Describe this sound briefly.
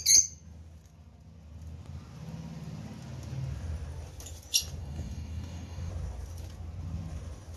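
Green parrot chick giving short, high squeaks while it is hand-fed from a syringe.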